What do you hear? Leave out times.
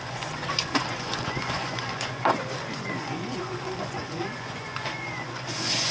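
A few sharp taps of a knife on the fish-cleaning table.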